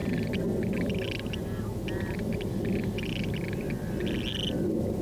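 Clark's grebes calling: a string of short, high, grating calls, the strongest about four and a half seconds in, over a steady low background rumble.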